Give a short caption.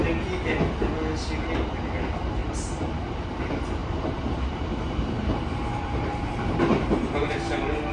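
Tokyo Metro 13000 series commuter train heard from inside the car while running: a steady low rumble of wheels on track, with faint held tones and scattered light clicks.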